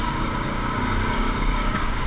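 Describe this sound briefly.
Motorcycle engine running steadily while riding, with a heavy, uneven low rumble underneath.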